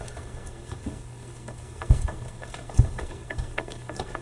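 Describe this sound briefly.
Screwdriver working a stiff Phillips-head screw in an oscilloscope's metal chassis.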